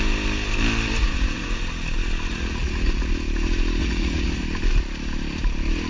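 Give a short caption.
Dirt bike engine running under load, its pitch rising and falling as the throttle is worked on a rocky, rutted climb, with clatter and scraping from the bike over stones.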